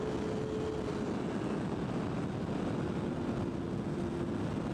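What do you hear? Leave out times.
Inline-four engine of a 2014 Kawasaki ZX-6R with an M4 Street Slayer carbon fiber exhaust, running flat out in fifth gear at high speed, with wind rush.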